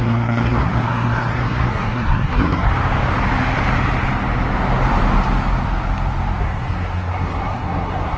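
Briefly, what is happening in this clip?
Road traffic going by on a busy multi-lane road, cars passing in a steady wash of tyre and engine noise.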